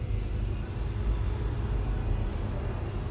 cologne, alteburger strasse, kiosk
radioatmo, bestellung und service in kölner südstadtkiosk, morgens
- soundmap köln/ nrw
project: social ambiences/ listen to the people - in & outdoor nearfield recordings